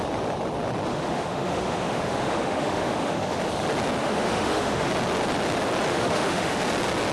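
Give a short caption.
Strong wind blowing across the nest-cam microphone: a steady low rush of wind noise with no let-up.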